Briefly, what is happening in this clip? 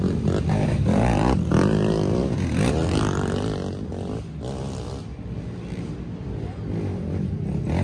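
Racing ATV engines revving hard and rising and falling in repeated waves as the quads pass.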